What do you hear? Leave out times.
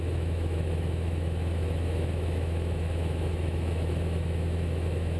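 Single-engine light aircraft's engine and propeller running at a steady low drone, heard from inside the cockpit.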